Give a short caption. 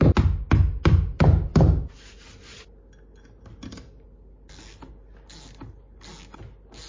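Rhythmic rasping strokes of a hand tool working material.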